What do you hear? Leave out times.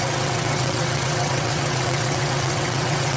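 A miniature railway locomotive's engine running steadily, with an even hum throughout.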